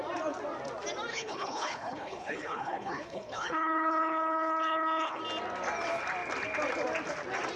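A car horn sounds once, steady for about a second and a half, over spectators' chatter, greeting a goal. A thinner, higher tone follows briefly.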